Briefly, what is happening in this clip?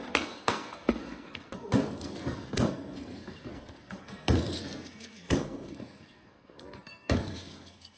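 Gunfire on an outdoor shooting range: about ten sharp shots at irregular intervals, each with a trailing echo.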